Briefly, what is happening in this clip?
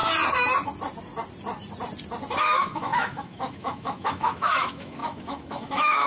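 Chickens clucking.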